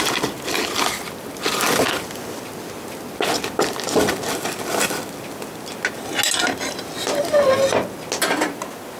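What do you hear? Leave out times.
Dishes and bowls being handled and set down on a table: a series of light clinks and knocks.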